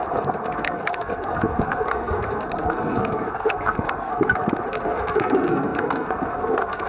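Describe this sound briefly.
Underwater ambience picked up by a camera: a muffled, steady water hum full of small clicks and crackles.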